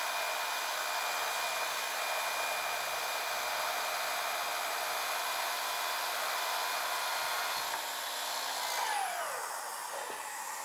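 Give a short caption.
Milwaukee FUEL cordless miter saw with its dust-extraction vacuum running.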